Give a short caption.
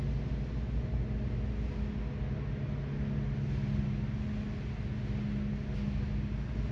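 Jet airliner passing high overhead.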